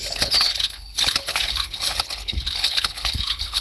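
Hand jab planter (matraca) loaded with corn seed, rattling and clicking as it is carried and worked, the kernels clinking in its seed box. A couple of dull thumps near the end.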